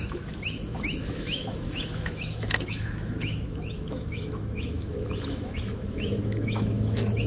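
Small bird calling over and over in short, high, falling chirps, a few a second, over a steady low hum.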